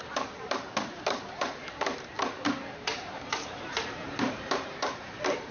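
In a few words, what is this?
bucket drum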